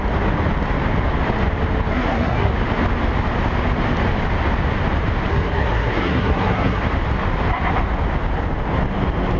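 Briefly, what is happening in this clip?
Car engine running hard around a race circuit. Its note rises and falls several times with throttle and gear changes. Heavy wind rush is on the outside-mounted camera.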